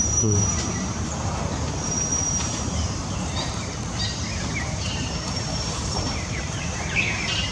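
Outdoor ambience: a steady background hiss with a thin high whistle that comes and goes, and a few small bird chirps near the end.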